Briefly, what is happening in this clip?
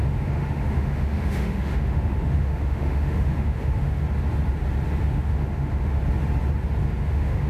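Steady low rumble of engine and tyre noise heard inside the cabin of a moving Toyota Innova.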